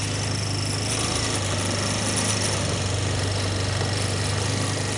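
Quad bike (ATV) engine running steadily as it is ridden along, a constant low hum.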